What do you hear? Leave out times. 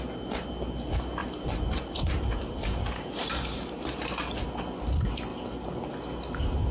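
A person eating ramen up close: a few short, noisy slurps of noodles.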